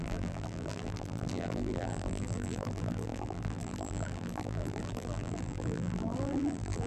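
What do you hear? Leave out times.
Street ambience: passers-by talking, with footsteps tapping on the asphalt throughout. A few low thumps stand out.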